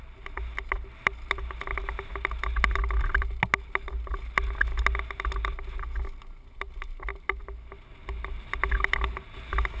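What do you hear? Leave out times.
Wind buffeting and rumbling on a helmet camera as a mountain bike descends a rocky dirt trail at speed, with constant rattling and clicking from the bike and its tyres over loose stones.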